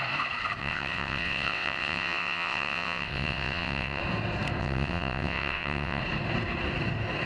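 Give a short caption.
Yamaha VMAX V4 motorcycle engine revving as the bike is ridden around in turns, its pitch rising and falling. A steady high-pitched whine runs under it throughout.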